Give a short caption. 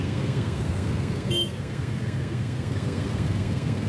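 Road traffic of motorcycles and a box truck crossing the tracks.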